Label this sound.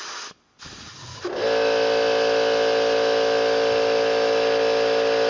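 air compressor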